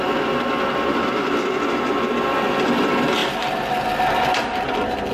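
Vertical band saw running with its blade cutting through a metal fitting, a steady whine with a rasp of teeth on metal.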